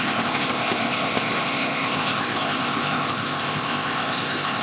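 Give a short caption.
Handheld canister torch flame hissing steadily as it heats flatware pieces for sweat soldering.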